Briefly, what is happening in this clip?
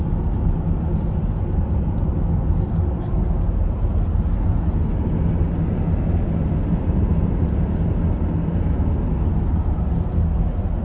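Steady low rumble of a car driving along, heard from inside the cabin: tyre and engine noise with a constant low hum.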